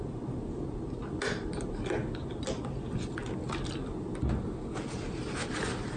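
Thin plastic water bottle crackling and clicking as it is handled and its cap screwed on, then a single dull thump about four seconds in as it is set down on the table. A faint paper rustle follows near the end.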